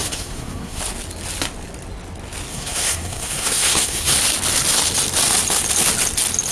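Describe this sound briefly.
A Shiba Inu mouthing and pawing a thin plastic garbage bag.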